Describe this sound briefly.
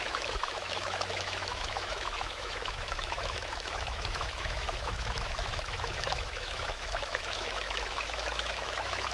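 Running water of a small creek trickling and babbling over rocks, steady throughout.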